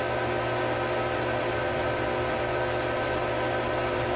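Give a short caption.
Steady fan whir from a soldering/rework station, carrying a hum of several steady tones.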